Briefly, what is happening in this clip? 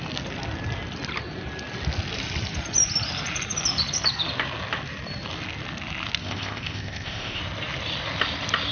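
Birds chirping, with repeated quick descending whistled calls, over a steady hiss of water being sprinkled onto garden plants.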